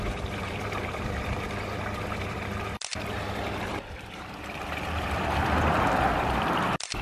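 Garden water feature: a sheet of water falling from a steel spillway into a trough pool, a steady splashing rush that grows louder in the last few seconds. It breaks off briefly about three seconds in and again near the end.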